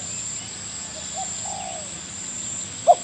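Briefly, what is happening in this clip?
Spotted dove cooing.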